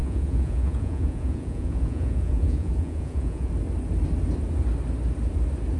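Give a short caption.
English Electric Millennium Car tram running, heard from inside the car: a steady deep rumble with no clear change in pitch.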